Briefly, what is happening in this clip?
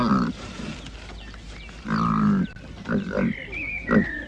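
A domestic pig grunting in its pen, a string of short calls with a few higher squeals among them.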